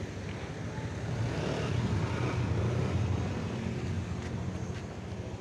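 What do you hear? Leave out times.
Yamaha NMAX scooter's single-cylinder engine running as the scooter pulls away and rides slowly.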